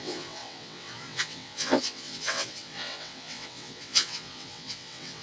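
Hard plastic clicking and clacking from the jointed body segments of a toy remote-control rattlesnake as it is bent and handled, with a few sharper knocks, the loudest about four seconds in.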